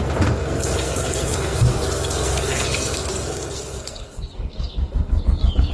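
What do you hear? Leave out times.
Water running from a galley tap into the sink, over a steady low hum.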